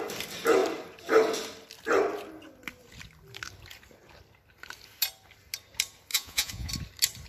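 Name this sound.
dog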